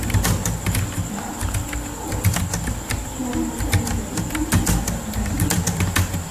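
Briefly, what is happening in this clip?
Typing on a computer keyboard.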